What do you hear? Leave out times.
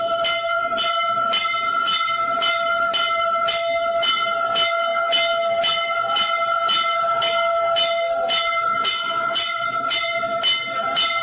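Temple bells ringing fast and without a break during aarti.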